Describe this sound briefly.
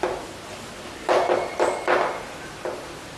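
Chalk writing on a chalkboard: quick taps and short scratchy strokes in bursts of a few at a time.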